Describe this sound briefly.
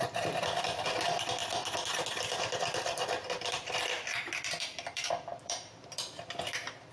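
Metal spoon scraping inside an abalone shell as the meat is pried loose.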